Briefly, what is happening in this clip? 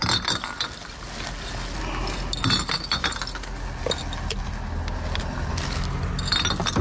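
Glass bottles and aluminium cans clinking and knocking, with plastic bags rustling, as gloved hands rummage through a bin of rubbish.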